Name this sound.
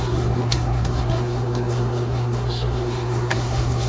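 hum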